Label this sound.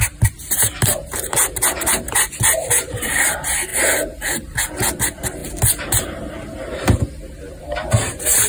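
eraser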